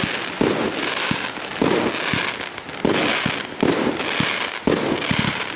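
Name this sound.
fireworks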